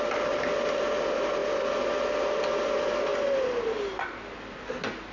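An electric fan runs with a steady whine, then winds down and fades about three seconds in as its power is cut. Near the end come a couple of sharp clicks.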